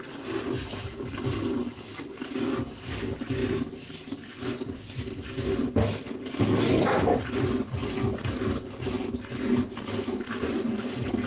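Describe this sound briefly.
Water buffalo being milked by hand: quick rhythmic squirts of milk hitting a steel bucket.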